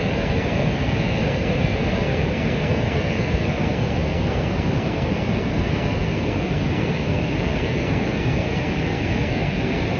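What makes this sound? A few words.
weir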